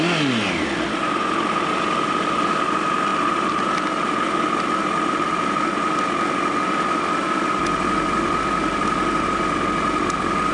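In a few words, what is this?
motorcycle engine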